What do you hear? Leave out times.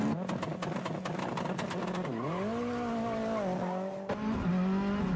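Ford rally car's engine at high revs, its pitch repeatedly rising and falling back as it is revved and shifted while the car slides, with tyres squealing.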